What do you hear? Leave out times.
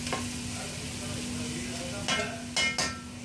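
Chopped eggplant sizzling as it fries in a pan while being stirred.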